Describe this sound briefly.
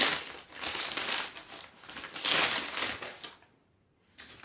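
Brown kraft paper bag rustling and crumpling as it is opened by hand, in several loud bursts.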